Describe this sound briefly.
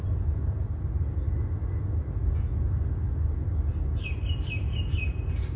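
Steady low rumble of road and engine noise inside a moving car's cabin. Over it, two runs of rapid high chirps.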